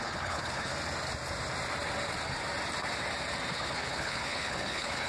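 Steady, even rushing background noise with no distinct events.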